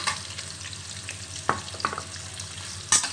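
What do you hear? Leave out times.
Shrimp and garlic sizzling in hot oil in a stainless steel wok.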